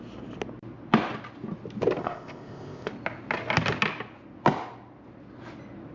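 Knocks and clatter of a plastic produce container being handled and set down on a kitchen counter, a run of sharp hits ending in one loud knock about four and a half seconds in.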